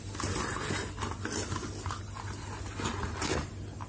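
Handling noise of plastic LED bulbs and a socket strip: light clicks, knocks and rubbing, the loudest knock about three and a half seconds in, over a steady low hum.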